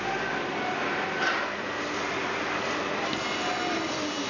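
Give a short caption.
Factory workshop din.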